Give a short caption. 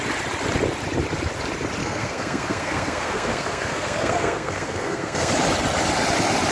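Water rushing and splashing: first water running over a shallow bank into a reservoir, with wind on the microphone.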